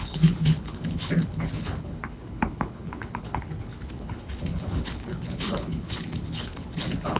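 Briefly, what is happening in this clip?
African grey parrot biting and scooping into a slice of watermelon held in a hand: faint, irregular clicks and crunches of its beak in the flesh.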